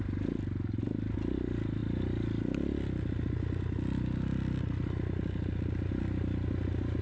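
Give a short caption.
X-Pro Titan 250cc dirt bike's single-cylinder four-stroke engine running under way at a fairly steady throttle while riding a dirt trail.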